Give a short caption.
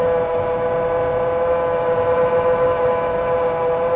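Quadcopter motors and propellers whining steadily in cruise, a held multi-tone hum that wavers slightly in pitch with throttle.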